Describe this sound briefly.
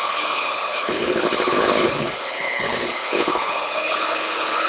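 Electric hand mixer running with its beaters in thick pound cake batter in a stainless steel bowl; the motor's whine wavers in pitch and loudness.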